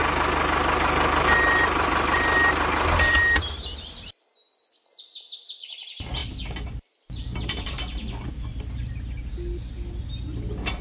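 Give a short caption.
Tractor engine running with three short reversing beeps as it backs up; after a brief break the engine keeps running at a lower, steady rumble.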